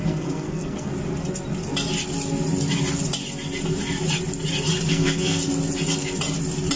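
Egg frying and sizzling in oil in a wok while a metal spatula scrapes and stirs it against the pan, the scrapes coming thicker from about two seconds in. A steady low hum runs underneath.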